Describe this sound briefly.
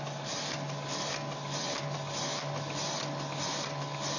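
DTJ-C semi-automatic capsule filling machine running.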